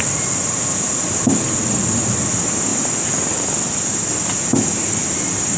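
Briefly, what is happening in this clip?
Steady, high-pitched chorus of crickets and other insects.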